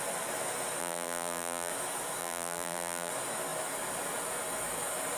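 Handheld canister gas torch burning with a steady, even hiss while brazing a copper pipe joint on an air-conditioner compressor.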